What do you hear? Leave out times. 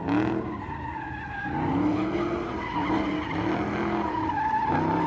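A car doing donuts: its engine revs rise and fall over and over while the tyres squeal steadily against the pavement.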